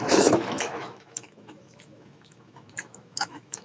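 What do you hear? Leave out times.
A person eating rice and egg curry by hand from a steel plate.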